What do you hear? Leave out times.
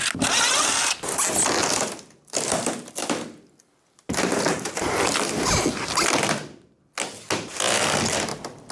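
Cordless drill backing screws out of a wooden shipping crate, its motor whining in short runs, among knocks and clatter of the wooden crate panels. Later a large crate wall is tipped down onto the floor with a thunk.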